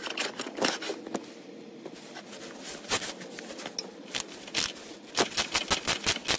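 Hand ratchet on a 17 mm socket clicking in quick strokes as a rear suspension bolt is turned, about five or six clicks a second from about two-thirds of the way in. Before that, scattered clinks and scrapes of metal tools.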